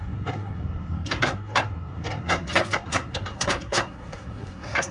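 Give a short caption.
Flatbed trailer strap winches and strap hardware clicking and clanking in scattered clusters as a wide cargo strap is worked through them by hand. A steady low engine rumble runs underneath.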